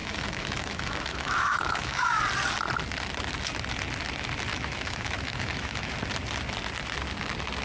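Cold rain pattering steadily on a tarp, full of small scattered drip ticks. About one and a half seconds in come a couple of sharper clicks as a disposable lighter is flicked.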